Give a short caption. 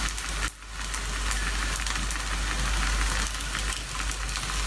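Batter paratha frying in a non-stick frying pan over medium-low heat: a steady crackling sizzle.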